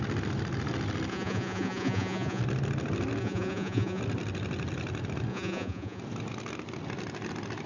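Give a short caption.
Several monster truck engines running loud, idling and revving as the trucks drive slowly around a dirt arena, their pitch rising and falling.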